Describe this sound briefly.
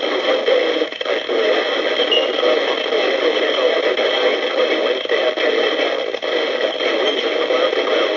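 Weather radio receiver's speaker putting out steady crackling static with no voice.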